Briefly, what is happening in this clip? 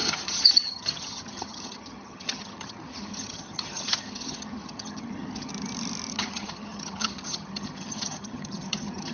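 Trials bike being hopped and balanced on benches and stone, with sharp knocks of tyres and frame landing, freewheel ratchet clicks and a few short squeaks from the brakes and tyres. The knocks come irregularly.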